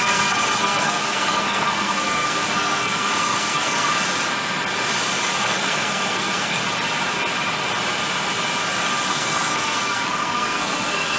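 Wide-format UV roll-to-roll printer running while it prints on soft film: a steady mechanical hiss and hum with a few steady tones, the hiss dipping briefly about every three seconds.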